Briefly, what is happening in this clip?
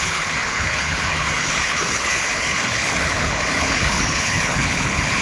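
Jet airliner's two turbofan engines running at taxi power, a steady whine and rush as the aircraft taxis and turns close by.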